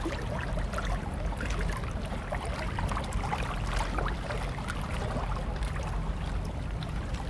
彌陀漁港, Mituo Dist., Kaohsiung City - At the pier
At the pier, Sound of the waves, Construction sound
Zoom H2n MS+XY
Kaohsiung City, Taiwan